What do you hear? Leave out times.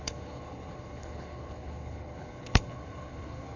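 Light clicks and taps of metal parts as the electric power-steering motor is seated on the steering column and its screws are set in place.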